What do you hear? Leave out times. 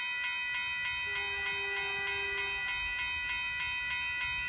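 Railroad grade-crossing warning bell ringing rapidly and without a break, the signal that a train is approaching the crossing.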